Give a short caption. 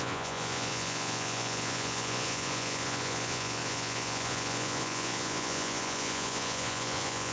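Pressure washer running steadily: the drone of its motor and pump under the hiss of the water jet on wet paving slabs.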